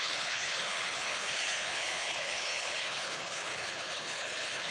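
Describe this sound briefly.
Airbus A320's jet engines running at taxi power as the airliner rolls past, a steady rushing hiss that swells and fades several times.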